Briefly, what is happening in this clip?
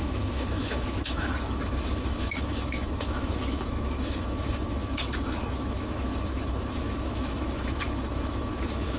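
Mukbang eating sounds: wet chewing and slurping of saucy beef and octopus, with scattered clicks of chopsticks against a bowl and the grill pan, over a steady low hum.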